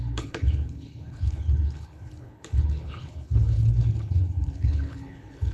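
Spaghetti in tomato sauce being tossed with a metal spoon and fork in a glass baking dish: wet squelching, a few sharp clinks of metal on glass, and a low, uneven rumble.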